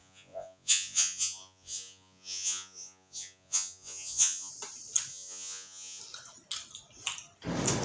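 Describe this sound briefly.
Mouth sounds of eating rice and chicken curry by hand: chewing, with many short wet smacks and clicks.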